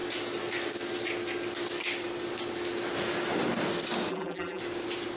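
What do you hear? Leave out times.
Rose stems and leaves being handled and pressed into wet floral foam: scattered light clicks and rustles.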